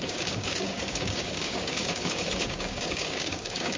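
Hail pelting a car's roof and windshield, heard from inside the cabin: a loud, dense clatter of countless small impacts over a steady rumble.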